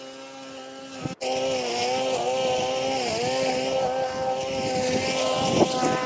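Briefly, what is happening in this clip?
Cordless electric string trimmer's motor whining steadily as its nylon cutting line spins through grass, the pitch dipping briefly several times as the line takes on load.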